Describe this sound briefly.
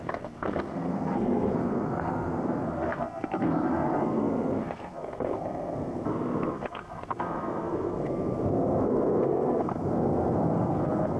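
Skateboard wheels rolling on rough asphalt, a steady grinding rumble.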